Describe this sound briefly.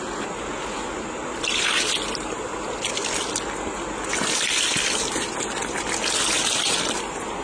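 Water trickling briefly as a container is dipped in the river.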